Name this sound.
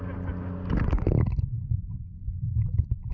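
engine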